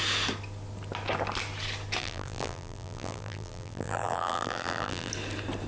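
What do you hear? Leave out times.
Close-miked ASMR mouth sounds.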